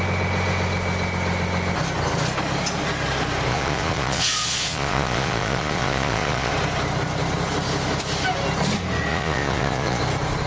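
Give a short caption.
Heavy Mack truck's diesel engine idling steadily.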